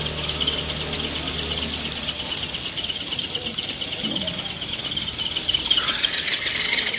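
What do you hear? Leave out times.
Wheels of a radio-controlled Land Rover D90 scale crawler spinning while submerged, churning and splashing water in a steady hiss.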